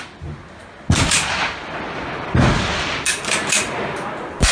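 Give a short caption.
Remington Model 12 pump-action .22 rifle firing .22 Long cartridges.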